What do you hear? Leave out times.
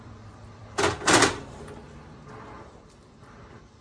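Tongs stirring vegetables in sauce in a pan, the liquid sloshing.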